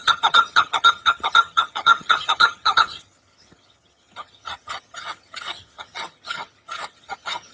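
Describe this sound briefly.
Chukar partridge calling.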